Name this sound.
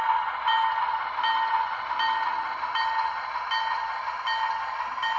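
model train bell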